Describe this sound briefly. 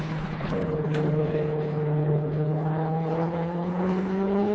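Tatuus F4 single-seater racing cars' engines accelerating at full throttle. The engine note climbs and drops sharply with each upshift, several times over.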